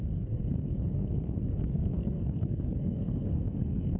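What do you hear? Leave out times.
Loud, steady wind rush buffeting the microphone of a camera mounted on a hang glider's keel in flight.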